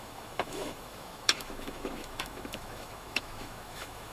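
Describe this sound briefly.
Scattered raindrops tapping on the car's roof, heard from inside the cabin.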